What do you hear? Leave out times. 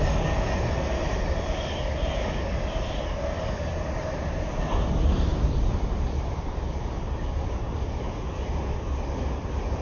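A train running through the station.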